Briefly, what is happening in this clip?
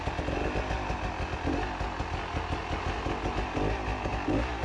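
Enduro dirt bike engine running hard off-road, the throttle worked on and off in quick pulses.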